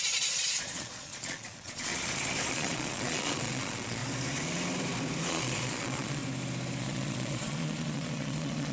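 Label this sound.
truck engine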